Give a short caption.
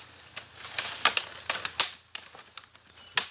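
Footsteps pushing through dense undergrowth.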